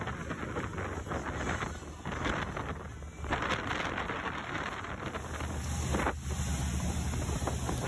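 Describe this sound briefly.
Wind buffeting the microphone over the rush of a sportfishing boat's wake and engine while it trolls through rough sea.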